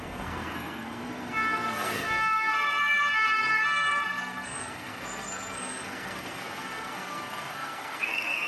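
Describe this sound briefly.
French police sirens over city traffic noise.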